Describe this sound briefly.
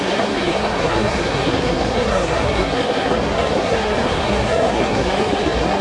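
Freight train of coal hopper cars rolling past close by: a steady rumble of steel wheels on the rails that holds level without let-up.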